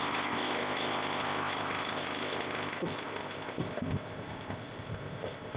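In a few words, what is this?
truck engine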